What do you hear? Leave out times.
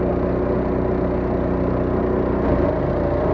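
Small boat's outboard motor running steadily under way.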